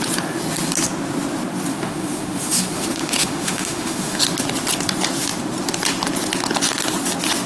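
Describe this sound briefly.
Plastic packet of fishing hooks crinkling and rustling as it is handled, with many short sharp crackles.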